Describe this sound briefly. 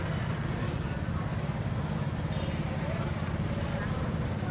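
Busy outdoor street-market ambience: a steady low rumble of street traffic under people talking nearby, with a few small clicks and rustles.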